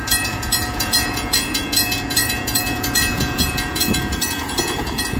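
Railroad grade crossing bell ringing in steady, even strokes, the warning that a train is approaching, over a low rumble.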